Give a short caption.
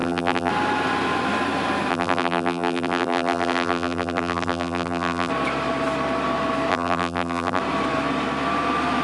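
Case CS 130 tractor engine running steadily under way, heard from inside the cab.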